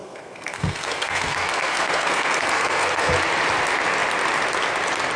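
Audience applauding: the clapping starts a little under half a second in, builds over the next couple of seconds, then holds steady.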